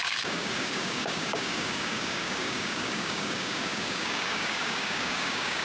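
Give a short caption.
A creek flows steadily as a constant rushing of water over stones.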